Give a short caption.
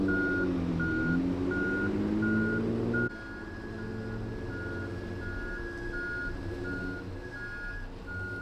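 A police van's engine running while its reversing alarm beeps steadily as the van backs out.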